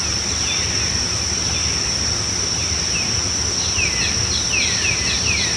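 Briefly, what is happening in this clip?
Nature ambience: a steady high insect drone.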